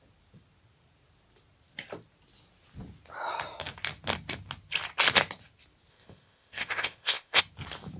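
Crinkling, rustling and sharp clicks of something handled close to the microphone. They start about two and a half seconds in, in irregular clusters, loudest in the middle and near the end.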